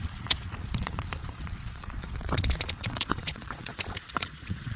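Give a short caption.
Wood campfire crackling, with many irregular sharp pops and snaps over a low rumble.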